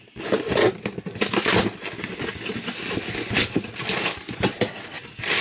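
Rustling and crinkling of a subscription box's packaging, with scattered knocks and scrapes, as the box is opened and items are pulled out. A louder rustle comes near the end.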